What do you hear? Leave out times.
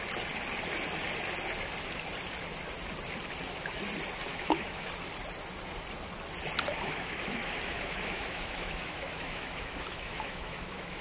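Najerilla river flowing, a steady rush of water with a few brief sharp clicks.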